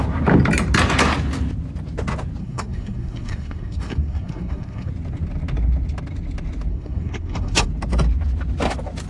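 Handling clatter of kayak stern hardware: knocks and rattles as the NuCanoe EPS electric motor unit is lifted off its stern mount, loudest about half a second in, then quieter clicks and fiddling as a rudder bracket is fitted, with one sharp click about seven and a half seconds in.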